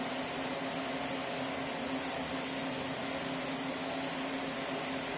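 Steady mechanical hum: a constant low tone over an even hiss, like a fan or air conditioner running, unchanging throughout.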